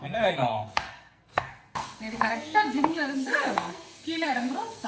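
Kitchen knife slicing onions on a wooden chopping board, with sharp knocks of the blade on the wood. High, wavering children's voices sound over it for much of the time.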